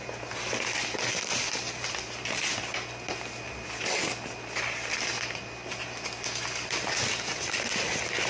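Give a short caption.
Gift wrapping crinkling and crackling as it is pulled off and crumpled away from a box, in irregular rustles with sharp crackles.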